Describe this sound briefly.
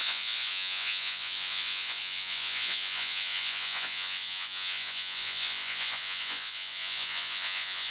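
Sausages sizzling steadily in a frying pan over a wood-burning camp stove, with scattered small pops.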